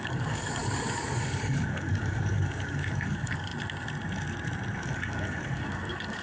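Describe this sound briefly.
Underwater diving audio.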